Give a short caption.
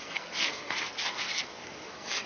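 Yu-Gi-Oh trading cards sliding and rubbing against one another as they are flipped through in the hand.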